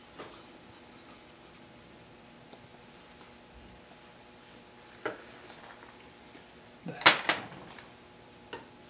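Metal tools and dies clinking and knocking on a workbench as they are handled: scattered clicks, with a louder cluster of clatters about seven seconds in, over a faint steady hum.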